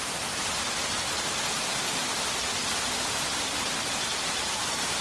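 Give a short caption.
Water rushing steadily down the drop chute of a water flume ride.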